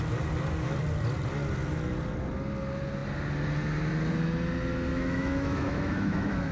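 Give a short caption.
2020 Lynx Boondocker snowmobile's two-stroke engine revving up and down as the sled rides through snow, its pitch rising and falling with the throttle.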